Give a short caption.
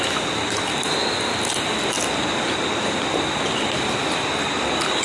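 Soft chewing and small wet mouth clicks from eating sticky, syrup-soaked jalebi.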